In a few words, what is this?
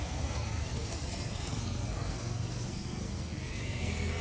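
car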